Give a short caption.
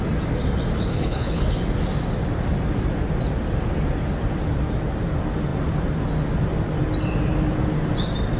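Town ambience: a steady low rumble of distant traffic, with small birds chirping and twittering over it again and again.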